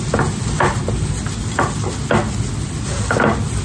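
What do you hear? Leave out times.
Gloved hands tossing raw shell-on shrimp and parsley in a glass baking dish.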